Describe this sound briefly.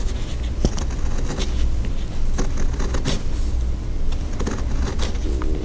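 Small thumbnail chisel paring a wood block by hand: a series of short, scratchy slicing cuts at an uneven pace.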